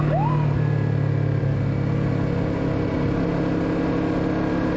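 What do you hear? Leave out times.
Yamaha YZF-R3's parallel-twin engine running through an Akrapovic full-system exhaust at a steady cruise.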